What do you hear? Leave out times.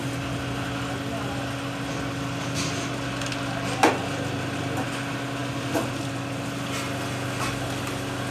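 Hydraulic paper plate making machine running: a steady mechanical hum with a few sharp clicks and knocks.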